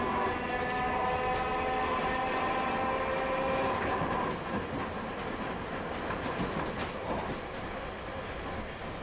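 Hankai Tramway Mo 161 tram with nose-suspended traction motors: the motor and gear whine rises slightly in pitch as it pulls away, then dies out about three and a half seconds in, leaving the rumble of the wheels with scattered clicks over the rails.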